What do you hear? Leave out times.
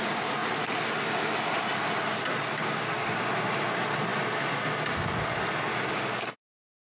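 Hooded hair dryer's blower running steadily while a wig-cap bald cap sets under it, with a few faint clicks.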